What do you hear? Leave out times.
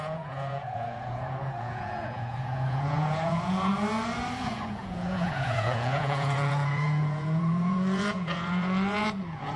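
Nissan Silvia S13 drifting: its engine revs climb and drop over and over as the throttle is worked through the slides, with skidding noise from the sliding rear tyres.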